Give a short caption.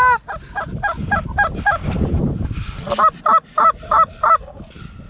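Canada goose honking.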